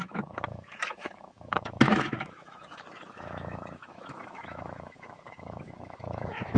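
Close scuffing and rubbing of a barn cat's fur and body against a tiny camera strapped to it as it moves: a run of short clicks and scuffs at first, a murky rumble in the middle, and a loud rub against the microphone near the end.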